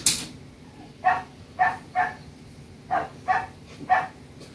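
Dog barking in the background, about six short barks spread unevenly through the second to fifth seconds, after a brief high rushing noise just after the start. The dog is excited by the new kitten.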